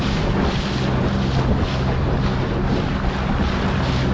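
Wind buffeting the microphone on a small aluminium boat at sea, with water washing against the hull. A low, steady engine hum runs underneath.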